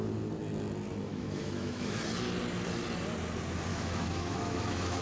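Motorcycle engine idling steadily with an even, low pitch.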